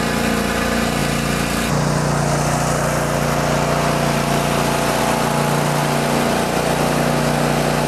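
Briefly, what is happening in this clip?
Ariens Zoom 42 zero-turn mower: a few light clicks.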